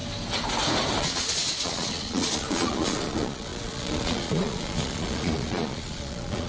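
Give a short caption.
Belt and roller conveyors running through a packaging machine: a steady mechanical rumble and hiss with frequent irregular clanks and knocks.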